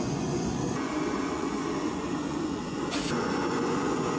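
A steady rushing noise, with a short hiss about three seconds in.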